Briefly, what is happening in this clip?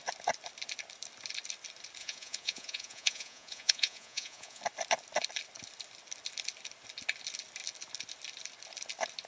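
Water sounds as picked up underwater: a steady crackle of many faint clicks.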